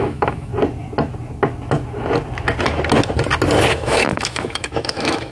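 Mission Belt's ratchet buckle clicking as the strap is pulled through it, a string of irregular clicks about two or three a second, with one louder click about four seconds in.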